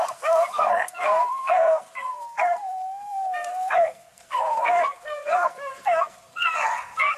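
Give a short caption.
A pack of beagles baying as they run a cottontail rabbit on its scent trail, many voices overlapping without a break.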